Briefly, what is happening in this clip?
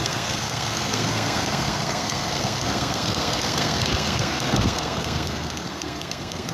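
Steady engine and road noise heard from on board a moving vehicle, with a constant rushing noise over the microphone.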